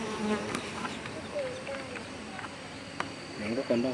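Honeybees buzzing faintly around a wooden hive entrance, with single bees' flight tones wavering up and down in pitch as they fly past.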